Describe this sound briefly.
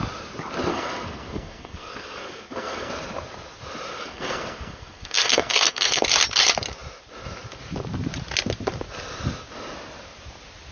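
Handling sounds at a pickup truck's rear cab as a shotgun and gear are stowed. There is faint shuffling.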